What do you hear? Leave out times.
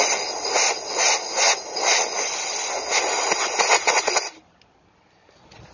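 Air rushing through a hose nozzle held at a freshly tapped spark plug hole, clearing out swarf, with a steady hiss and some scraping of the nozzle against the metal.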